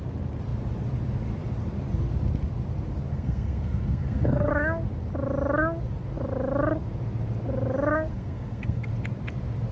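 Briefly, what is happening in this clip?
Cat meowing.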